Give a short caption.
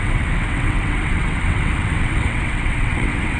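Diesel shunting locomotive engine running steadily while it moves two tank wagons at walking pace, a continuous low rumble.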